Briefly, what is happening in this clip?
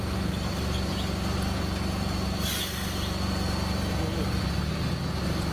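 Large stationary multi-cylinder engine running steadily: a low, even drone with rapid, regular firing pulses.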